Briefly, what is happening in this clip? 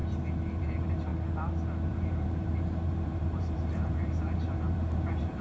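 Cabin noise of a Boeing 737-800 in flight, heard from a window seat over the wing: the CFM56 turbofans give a steady low drone with a constant hum above it.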